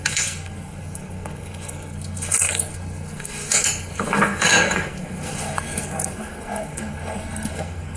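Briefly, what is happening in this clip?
A spatula knocking and scraping against a non-stick frying pan while stirring a thick white sauce: a handful of irregular clacks.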